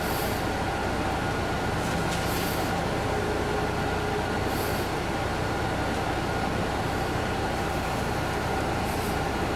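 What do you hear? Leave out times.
Steady running noise inside a 2002 MCI D4000 coach bus on the move: the drone of its Detroit Diesel Series 60 engine and road noise, with a faint steady whine. A few short hisses of air come through now and then.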